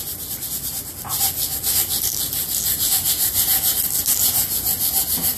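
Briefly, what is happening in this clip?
Nonpareil sprinkles rattling inside a small shaker jar as it is shaken out: a fast, high rattle in several spells with short pauses between them.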